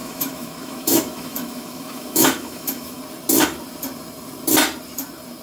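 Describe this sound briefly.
Kerosene stove's preheat burner flame burning with a steady low rush.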